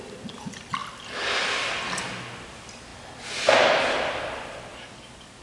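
Soft handling sounds of a chalice being prepared at an altar: a few small clicks and two soft hissing swells, the second louder and fading over about a second.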